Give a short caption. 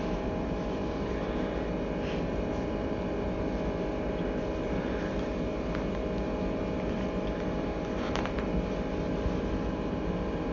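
A steady machine hum made of several held tones that never change.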